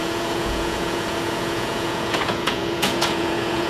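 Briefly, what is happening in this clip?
Canon ImageCLASS MF634Cdw colour laser printer running through a double-sided print job.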